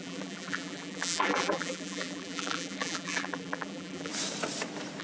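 Sheets of patterned paper and cardstock sliding and rustling as they are handled and laid on a desk: a couple of short swishes, the louder one about one and a half seconds in, another near the end.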